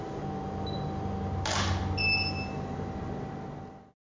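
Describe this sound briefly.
Canon EOS DSLR shutter clicking.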